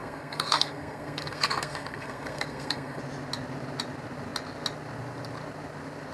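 A run of light clicks, like keys or buttons being pressed: a few quick clusters in the first two seconds, then single clicks about every half second, stopping about five seconds in. A steady low hum runs underneath.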